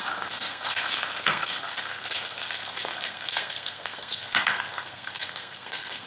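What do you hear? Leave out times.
Eggs frying in hot oil in nonstick pans: a steady sizzle with many small crackling pops, from too much oil in the pan.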